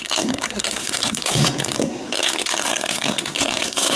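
Foil wrapper of an Upper Deck MVP hockey card pack crinkling and tearing as hands work it open: a rapid run of crackles with a brief pause about two seconds in.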